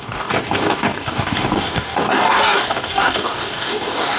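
A Trueware rotating spice rack with plastic jars and black lids being handled and turned: scattered light clicks, knocks and rattles, with a denser rustling patch a little past halfway.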